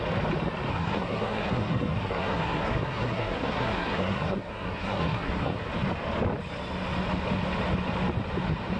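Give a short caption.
Steady city street noise heard while riding a bicycle: a continuous rush of traffic and wind, with a low engine hum coming and going.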